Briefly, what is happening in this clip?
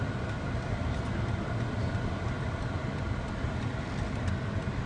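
Steady engine and road noise of a car moving slowly, heard from inside the cabin.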